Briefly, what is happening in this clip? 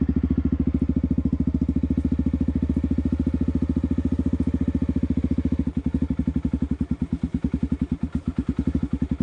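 Honda XR250 Tornado's single-cylinder four-stroke engine running at low revs with a rapid, even beat as the motorcycle is ridden along a dirt trail.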